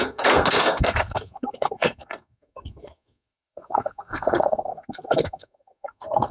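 Chickens clucking, a cluster of short low calls about four seconds in and again near the end, after a burst of rustling at the start.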